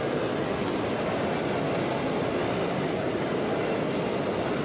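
Steady background noise of a crowded exhibition hall, with a faint thin high whine that comes and goes briefly a few times.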